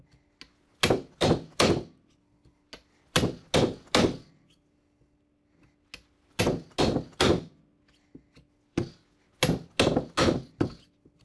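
Small sledgehammer striking a steel three-prong rivet driver, hammering Flexco BR rivets through a conveyor belt splice. Sharp metallic clangs with a high ring, in quick sets of about three blows, repeated about five times.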